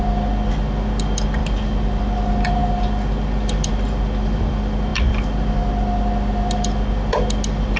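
Scattered clicks of a computer mouse and keyboard, with one louder click a little past seven seconds in, over a low steady hum.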